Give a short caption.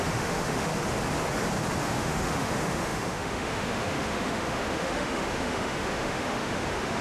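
Steady rushing of falling water from a waterfall, an even wash of noise.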